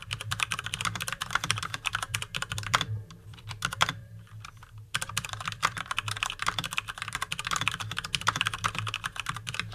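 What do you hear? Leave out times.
Typing on a Durgod Taurus K320 mechanical keyboard with Cherry MX Brown tactile switches, set on a desk mat.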